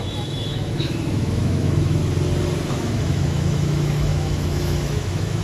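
Low engine rumble of a passing vehicle, swelling in the middle and then easing off.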